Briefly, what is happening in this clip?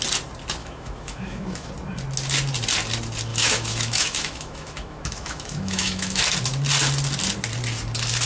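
Trading card pack wrappers being torn open and crinkled by hand, with cards handled in between.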